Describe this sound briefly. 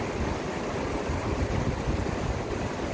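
Shallow mountain river rushing steadily over rocks and through small rapids, with an unsteady low rumble underneath.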